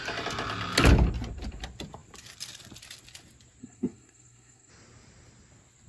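A dog's claws clattering on wooden deck boards, with one heavy thump about a second in. Then the sound fades to a quiet outdoor background with a single light knock.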